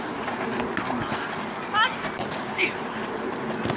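A few sharp thuds of a football being kicked across an open pitch: one about a second in, the loudest a little after halfway. A brief distant shout comes just before the loudest one.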